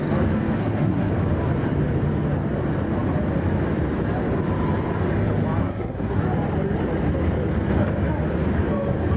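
Busy street ambience: steady traffic with the chatter of many voices.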